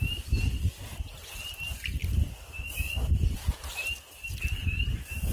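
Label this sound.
animal calls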